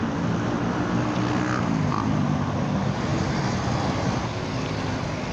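Steady rush of road noise heard from a moving bicycle: wind on the phone microphone mixed with motor traffic passing on the road, with a faint engine hum.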